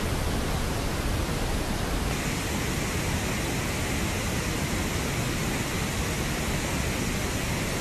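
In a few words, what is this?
pink noise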